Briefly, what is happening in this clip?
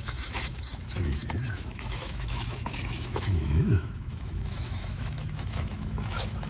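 A dog sniffing and rustling through dry straw mulch in a garden bed.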